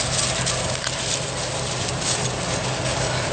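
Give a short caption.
Weimaraner puppies scampering over dry wood-chip mulch and fallen leaves: irregular crackling and rustling of chips underfoot, with a steady low hum beneath.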